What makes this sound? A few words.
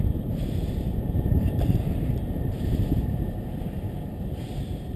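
wind noise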